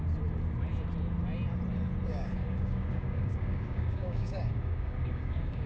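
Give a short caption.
BMW 530d's straight-six turbodiesel engine pulling hard, heard from inside the cabin over road and tyre noise; the engine note rises and falls repeatedly with throttle and gear changes.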